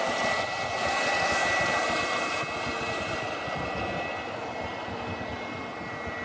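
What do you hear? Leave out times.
A turbine running steadily.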